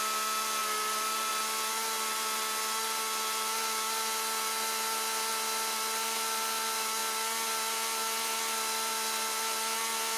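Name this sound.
chainsaw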